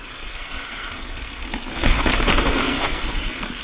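Mountain bike riding down over large rocks: tyres and frame rattle and clatter over a low rumble, loudest and roughest for about a second and a half past the middle.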